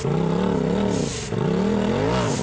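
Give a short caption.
Race UTV buggy's engine revving up and dropping back again and again in short throttle bursts as it climbs over rocks, heard from on board, with knocks and clatter from the chassis.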